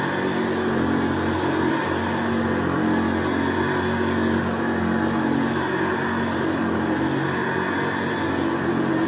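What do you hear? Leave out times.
Hoover Senior 652A upright vacuum cleaner running steadily on a carpet.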